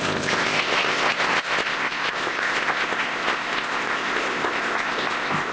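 Audience applauding, starting about half a second in with many sharp individual claps.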